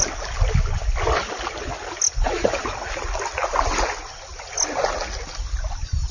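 Water sloshing and splashing as a person wades through a shallow muddy stream, legs pushing through the water in uneven surges.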